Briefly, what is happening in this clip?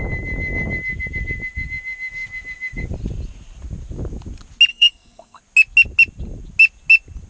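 Duck call whistle blown.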